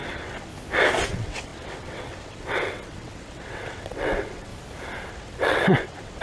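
A person breathing hard, with loud breaths roughly every second and a half, and two short voiced grunts near the end.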